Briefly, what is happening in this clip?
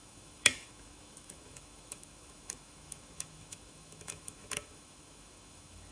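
Pick and tension wrench working the pins of a six-pin oval pin-tumbler cylinder: light, scattered clicks as pins are lifted and set.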